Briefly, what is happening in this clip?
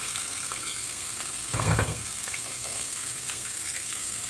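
Freshly washed chicken pieces sizzling in a steel pot of frying onions, a steady hiss, with a few knocks of a wooden spoon against the pot.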